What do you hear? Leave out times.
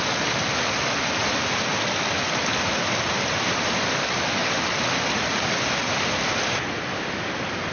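Floodwater rushing over a road crossing and rocks, a steady, even rush of water.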